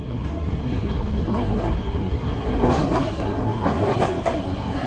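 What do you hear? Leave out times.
PATH PA5 rapid-transit car running on rails: a steady low rumble of wheels and running gear.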